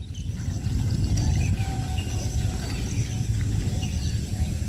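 Outdoor rice-paddy ambience: a steady low rumble with faint, short high-pitched animal chirps repeating throughout.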